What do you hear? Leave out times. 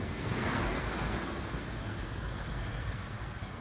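A roller coaster train rushing past on its track.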